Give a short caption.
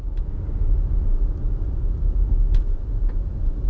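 Inside the cabin of an Audi A6 3.0 TDI quattro with its turbodiesel V6, driving slowly at about 10 to 40 km/h: a steady low rumble of engine and tyres on the road, with a few short clicks.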